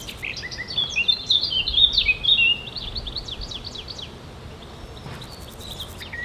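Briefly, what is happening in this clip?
Many small birds chirping and twittering in overlapping bouts, with short pauses between them.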